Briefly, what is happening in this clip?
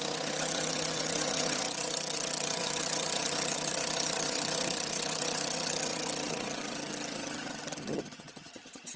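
The small engine of a paragliding tow rig running steadily.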